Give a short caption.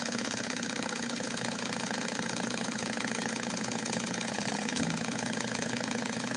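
Small DC motor running steadily with a hum and rattle as it drives the homemade stove's air pump.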